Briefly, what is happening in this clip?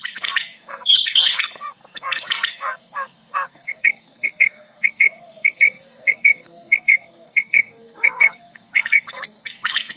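Rain quail calling: many short, sharp, repeated whistled notes from several birds overlapping.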